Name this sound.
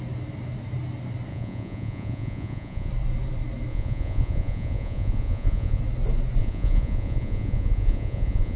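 hum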